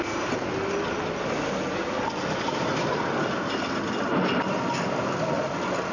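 Electric street tram on its track: a steady running and rolling noise with a faint whine that drifts slightly in pitch.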